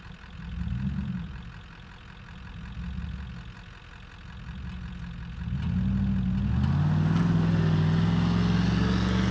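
Jeep engine running low and uneven, then about five and a half seconds in revving hard and holding high as the Jeep accelerates on loose dirt, tyres spinning and spraying dirt. It is under heavy load, snatching a stuck 2wd service truck out of a hole on a kinetic rope.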